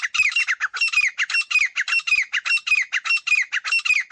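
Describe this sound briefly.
Female grey francolin (teetar) calling.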